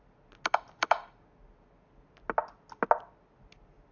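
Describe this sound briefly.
Sharp clicks of pieces being moved in a fast online chess game.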